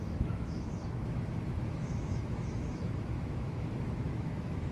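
A small bird chirps four times in the first three seconds, short high chirps over a steady low rumble.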